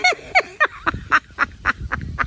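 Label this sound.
animal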